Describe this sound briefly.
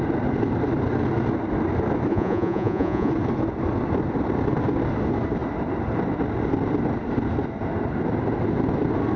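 KRL Commuterline electric multiple-unit train arriving at a station platform: a steady, loud rumble of its wheels running on the rails as the cars pass close by.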